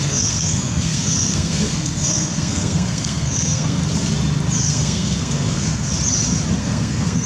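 A short, high chirp repeated evenly about every three-quarters of a second, over a steady low rumble.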